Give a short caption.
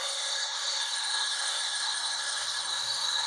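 Homemade CNC router running: its Makita trim-router spindle gives a steady high-speed whine with a hiss of cutting, over the lower hum of the stepper motors.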